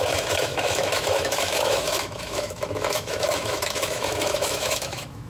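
A hand rummaging through folded paper number slips in a plastic party cup: a continuous crinkling rustle that stops shortly before the end.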